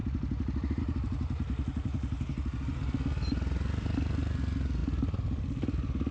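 Honda CRF250F single-cylinder four-stroke dirt bike engine running steadily, its exhaust pulses rapid and even.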